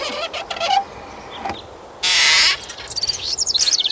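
Layered soundscape of bird and animal calls: chattering calls, a loud half-second burst of noise a little over two seconds in, then a rapid high trill of quickly repeated notes near the end.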